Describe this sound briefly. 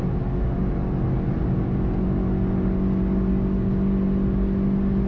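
In-car sound of a VW Golf 7 GTI TCR's turbocharged four-cylinder engine pulling hard.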